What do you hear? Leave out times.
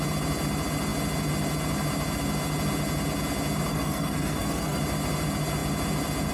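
Samsung washing machine running on a heavy 60 °C wash, a steady low hum from its motor that does not change or pause.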